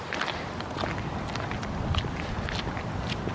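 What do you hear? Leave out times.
Footsteps on a concrete walkway: irregular taps and scuffs of people walking.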